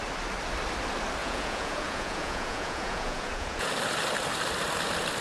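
Steady rush of running water. About three and a half seconds in it changes to a closer, brighter gush of water pouring out of a pipe outlet onto rocks in a shallow stream.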